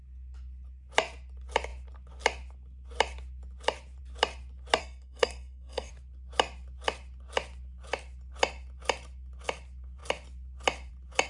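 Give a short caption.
Knife slicing a cucumber into thin rounds on a bamboo cutting board.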